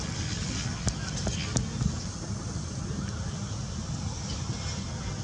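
Football struck by players' feet, two sharp kicks about a second apart early on, over a steady rumble of wind on the microphone.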